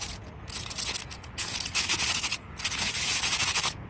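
Aluminium foil crinkling as it is peeled open from around a hot calzone, loud crackly rustling that comes and goes in stretches.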